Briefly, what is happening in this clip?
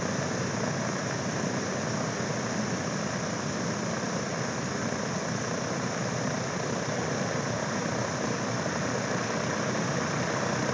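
Boeing B-29 Superfortress's Wright R-3350 radial engines running steadily on the ground, a loud, even engine-and-propeller noise with no change in speed.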